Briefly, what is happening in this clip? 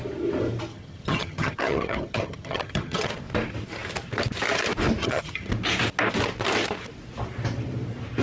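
Groceries being unpacked onto a kitchen counter: on-and-off rustling and crinkling of a mesh shopping bag and snack-chip packaging, with sharp knocks as items, among them a tin can, are set down.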